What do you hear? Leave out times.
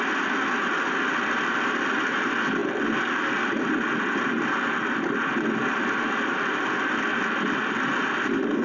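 Steady, loud rushing hiss of wind-driven heavy rain in a storm, with no separate knocks or gusts standing out.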